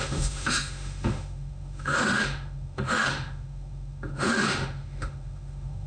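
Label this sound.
trowel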